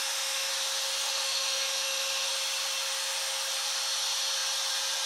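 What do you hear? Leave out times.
Bosch Colt 1 hp palm router running steadily as the spindle of a CNC machine, its bit carving letters into a wooden board: a steady high whine over a hiss of cutting.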